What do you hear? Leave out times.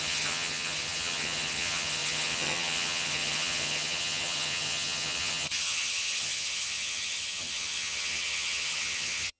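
Steady hiss and low machine hum of a running plastic-bottle production line with its bottle conveyors.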